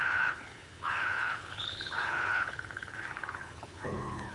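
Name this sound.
crow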